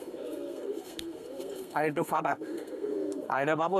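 Domestic pigeons cooing in a low, wavering drone, with a man's voice speaking in two short stretches, about two seconds in and near the end.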